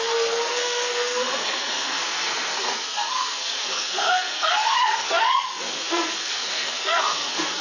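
A dog crying at bath time: a long steady whine that stops about one and a half seconds in, then a run of high, wavering cries in the middle and again near the end. Under it runs the steady hiss of running shower water.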